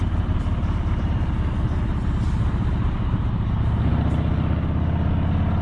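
Cruiser motorcycle's engine running as the bike rides along and gathers speed, recorded on the bike itself; its note changes about three and a half seconds in.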